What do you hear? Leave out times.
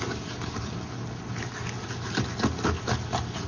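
Rapala fillet knife cutting a walleye on a cleaning table: irregular short scrapes and clicks as the blade slices along the rib bones and the fish and knife tap the table.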